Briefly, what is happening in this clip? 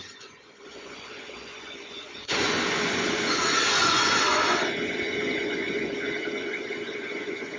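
Vertical panel saw's circular blade cutting through a wood panel.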